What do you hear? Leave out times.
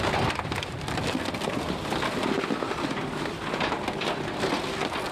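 Spiked compression roller of a Bergmann RPM 7700 roll-packer crushing loose bagged garbage in an open container: dense crackling and snapping of plastic and waste under the roller.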